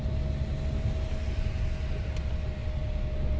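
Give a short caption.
Road noise inside a car driving on a rain-soaked highway: a steady low rumble with the hiss of tyres on the wet road, and a faint whine that drifts slowly in pitch.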